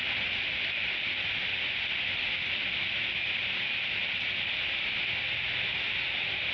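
Steady rain falling, an even hiss with no separate drops or other events standing out.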